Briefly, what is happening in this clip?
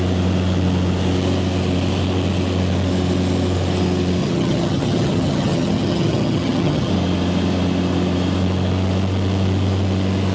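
Light aircraft's engine and propeller droning steadily, heard from inside the cabin: a constant low hum with overtones over a wash of rushing air.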